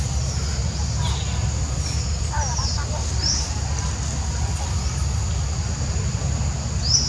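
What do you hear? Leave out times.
Outdoor ambience: a steady high insect drone over a low rumble, with a few short high chirps now and then.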